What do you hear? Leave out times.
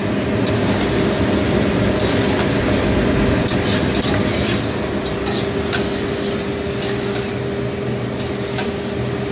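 A spatula scraping and clinking against a metal kadai as chicken pieces are stirred in hot oil, with irregular sharp knocks, over a steady low hum.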